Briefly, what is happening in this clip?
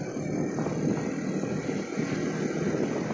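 Car driving slowly along a town street, heard from inside the car.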